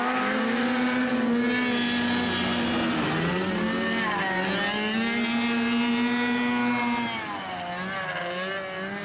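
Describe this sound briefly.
Six-wheeled ATVs racing on a dirt track, their engines revving up and falling back again and again as the drivers throttle on and back off.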